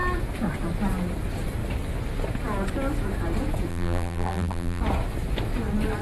Taipei Main Station, Taipei City - walking in the MRT stations